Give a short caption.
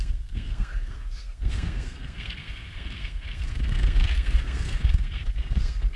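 Wind buffeting an action camera's microphone on open prairie.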